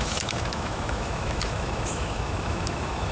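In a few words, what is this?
book pages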